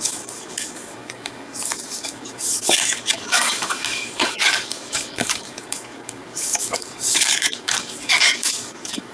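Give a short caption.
Trading-card packs being opened and handled.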